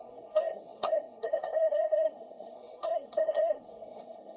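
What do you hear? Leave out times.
Morse code (CW) from a Hendricks PFR-3 QRP transceiver: a single mid-pitched tone keyed on and off in dots and dashes over steady receiver hiss and a low hum.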